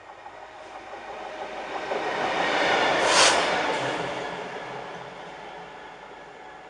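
Class 66 diesel locomotive running light (no train behind it) past at speed. The rumble of its passing builds, peaks in a brief rush about three seconds in as the cab goes by close, then fades as it draws away.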